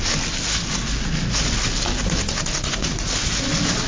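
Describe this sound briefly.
Hands kneading and pressing a soft ball of paratha dough on a marble worktop: soft rubbing and patting.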